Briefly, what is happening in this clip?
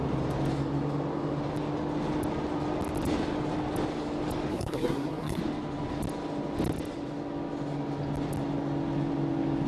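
Orion V city bus heard from inside the passenger cabin while driving: the engine and drivetrain run steadily with a droning hum and road rumble.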